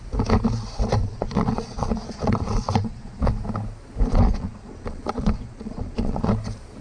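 Footsteps and scuffing on a flat rolled-roofing roof, irregular knocks about one or two a second, over a low rumble that comes and goes.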